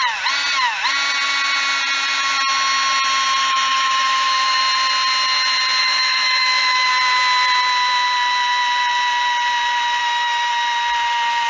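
Cordless drill boring through the distributor housing to open its clogged vents. A few short trigger pulses make the motor whine rise and fall, then it runs as a steady high whine that slowly drops in pitch: the drill's battery is dying.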